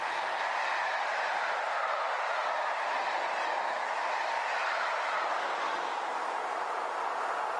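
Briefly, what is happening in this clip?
Pair of Class 37 diesel locomotives under power hauling a charter train through at speed.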